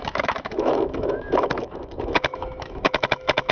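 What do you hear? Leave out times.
Paintball markers firing.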